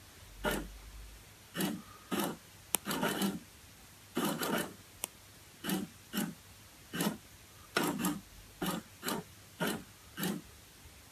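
PetSafe FroliCat Cheese toy's motor moving its mouse between the holes, heard as faint short noisy bursts, irregular, roughly one or two a second, with a couple of sharp clicks among them.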